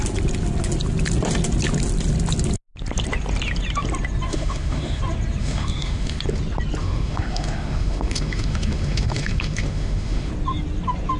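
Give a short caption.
Wet squelching and small clicks of hands kneading mashed raw fish with ground spices in a steel plate, with an occasional sharper click.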